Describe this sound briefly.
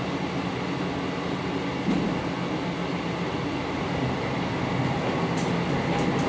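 KiHa 54 diesel railcar's engine idling with a steady low hum, heard from inside the car.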